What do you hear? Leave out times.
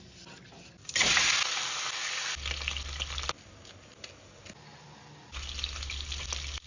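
Kitchen sounds in quick succession.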